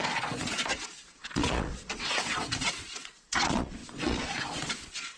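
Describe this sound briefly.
Shovel digging into a load of sand on a pickup's bed and tipping it into a metal wheelbarrow.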